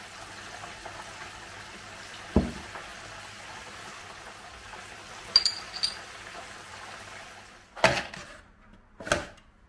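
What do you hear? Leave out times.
Lager poured from a glass bottle into a glass, a steady fizzing, splashing fill with a few sharp clicks.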